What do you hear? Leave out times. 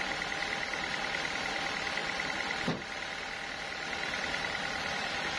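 Band sawmill running, its blade cutting through a long log: a steady mechanical drone with a high whine from the blade.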